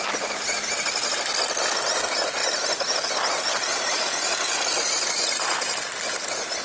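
Tamiya Grasshopper radio-controlled buggy driving on gravel: its small brushed electric motor whining and its tyres hissing over grit, with a few sharp clicks.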